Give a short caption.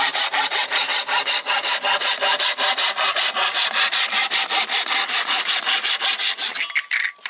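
A power saw cutting thin plywood.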